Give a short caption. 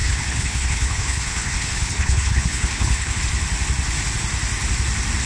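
Water cascading over a low wall of stacked stones and splashing into a foaming pool.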